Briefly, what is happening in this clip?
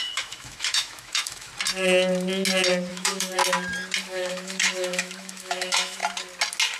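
Metal bells clanking irregularly, each strike ringing briefly.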